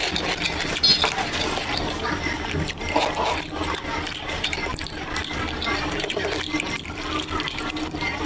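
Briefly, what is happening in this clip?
Fingers squeezing and mixing panta bhat, rice soaked in its water, by hand in a bowl: a steady run of small wet squelches and splashes.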